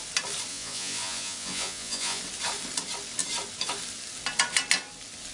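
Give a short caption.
Egg and ham sizzling in a frying pan.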